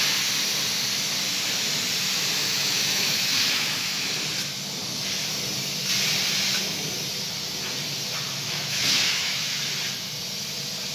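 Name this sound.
spray gun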